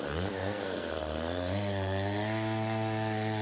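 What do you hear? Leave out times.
Vintage PM Canadien 187 two-stroke chainsaw idling with throttle blips.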